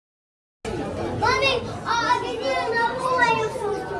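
A young child's high-pitched voice chattering and exclaiming excitedly, starting suddenly about a second in, over a low steady hum of a busy indoor space.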